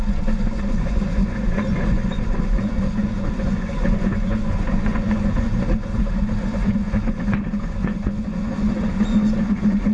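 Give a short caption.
Caterpillar D4 7U crawler dozer's four-cylinder diesel engine running steadily under load while the dozer pushes dirt, heard up close beside the engine compartment.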